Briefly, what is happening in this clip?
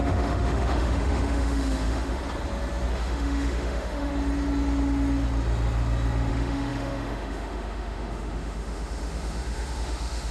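Liebherr R940 Demolition excavator working, its diesel engine and hydraulics running steadily with a deep rumble.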